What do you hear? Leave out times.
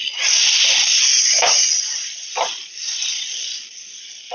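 Butter sizzling in a hot frying pan on a gas camp stove as baby portobello mushrooms are added.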